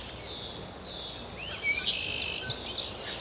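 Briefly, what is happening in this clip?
A bird singing outdoors.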